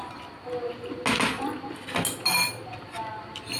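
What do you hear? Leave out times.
Metal spoon clinking and scraping against a ceramic bowl, a string of sharp clinks with a short ring.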